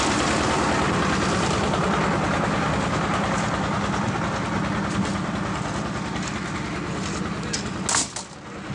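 Single-cylinder diesel engine driving a concrete mixer, running steadily and loudly, fading slightly as it goes. A sharp clank comes near the end, and the engine noise then drops away under voices.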